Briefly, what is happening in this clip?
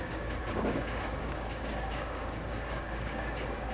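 Inside a Stadler FLIRT passenger train on the move.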